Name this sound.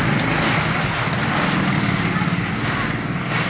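traffic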